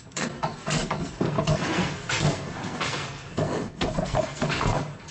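Galvanised steel cattle crush clanking and rattling in a string of irregular metal knocks, some ringing briefly, as a calf shifts inside it with its head through the front.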